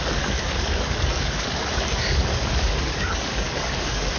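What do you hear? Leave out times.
Steady rushing of a muddy, rain-swollen river, with the splashing of a hooked carp being fought and netted at the bank mixed in.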